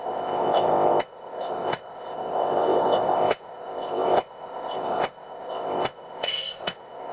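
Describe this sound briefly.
Blacksmith's hammer striking a red-hot mild-steel axe head on an anvil.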